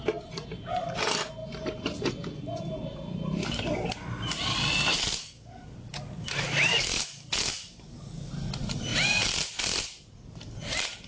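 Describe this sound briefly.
Cordless impact wrench running bolts into the crankcase cover of a 5 hp gasoline engine, hammering in repeated short bursts with pauses between them.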